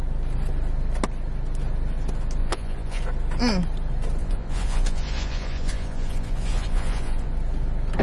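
Steady low rumble inside a car with its engine running, broken by a few sharp clicks and a brief falling tone about three and a half seconds in.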